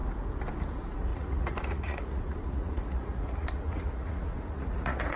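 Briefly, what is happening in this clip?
Scattered clicks and small knocks of tools and parts being handled on an air-conditioner outdoor unit, over a steady low rumble.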